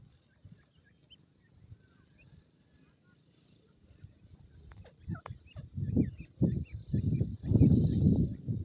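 Short high-pitched chirps repeating about twice a second, with fainter, lower peeping notes. From about five seconds in, loud low rumbling bursts, like wind or handling noise on the microphone, take over and drown them out.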